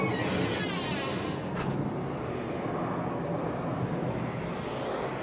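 Jet airliner engines at takeoff power, heard at a distance as a steady wash of engine noise whose hiss is strongest in the first second or two.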